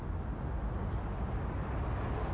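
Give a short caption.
Steady traffic noise from cars and vans passing on the road alongside, mixed with a low wind rumble on the handlebar-mounted camera's microphone as the bike rolls.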